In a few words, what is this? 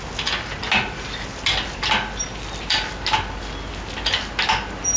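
shop crane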